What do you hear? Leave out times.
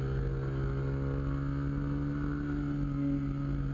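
Onboard sound of a Kawasaki Ninja 250SL's single-cylinder engine through an aftermarket Akrapovic exhaust with its silencer insert fitted, with wind rushing over the microphone.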